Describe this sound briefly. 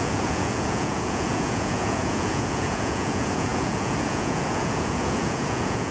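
Water released through the open spillway gates of the Imatra hydropower dam, rushing through the Imatrankoski rapids channel as a loud, unbroken noise of churning whitewater.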